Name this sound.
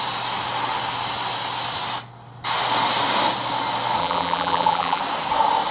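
spray gun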